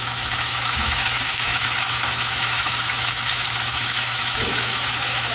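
Chopped onions with garlic, cumin, mustard seeds and green chillies sizzling in hot oil in a stainless steel pan as they are stirred with a silicone spatula: a steady high hiss with small crackles.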